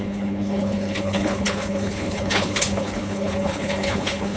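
2014 Indesit washer dryer running with a steady electrical hum and scattered irregular clicks and rattles. The hum cuts off with a sharp click near the end.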